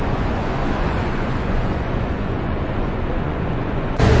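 Steady rushing roar of water from Niagara Falls, heard through the spray and mist. About four seconds in, it changes abruptly to a louder rush with a steady low hum.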